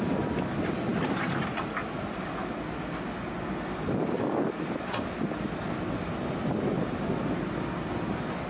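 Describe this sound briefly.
JCB 3DX backhoe loader's diesel engine running steadily under hydraulic load while the backhoe digs, swelling louder a few times as the bucket works through the soil.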